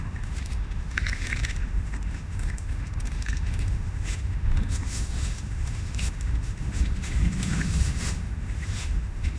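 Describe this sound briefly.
Rustling and scattered crackles of dry leaves, twigs and rotten wood as a dog roots through a brush pile along a fence and logs are shifted by hand, over a steady low rumble.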